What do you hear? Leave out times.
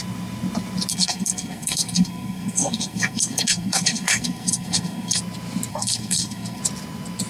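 Trading cards in plastic sleeves and rigid toploaders being handled and sorted by hand: irregular light clicks and taps of plastic on plastic with scratchy rustles. A steady low hum runs underneath.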